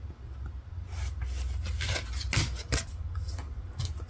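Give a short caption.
A hockey card pack's wrapper being torn open.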